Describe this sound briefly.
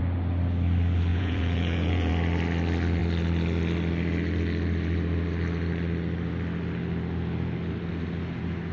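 Paramotor's propeller engine droning steadily in flight.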